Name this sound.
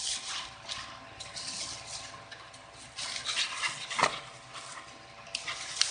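packaging wrap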